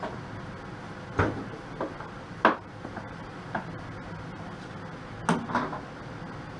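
Irregular sharp knocks and clacks of metal and wood being handled at a wood lathe's headstock and chuck, about eight in all, the loudest about two seconds in, over a steady background hum.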